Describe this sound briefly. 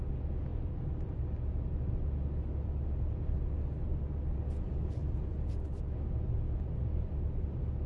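Steady road and engine noise heard inside a car's cabin while it drives along a motorway, mostly a low rumble with a faint steady hum.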